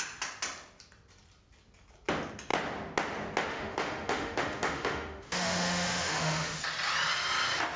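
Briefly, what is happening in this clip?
Aluminium frame parts clattering.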